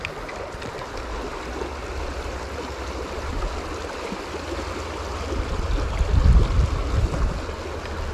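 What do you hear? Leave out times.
River water rushing steadily, with low rumbles coming and going.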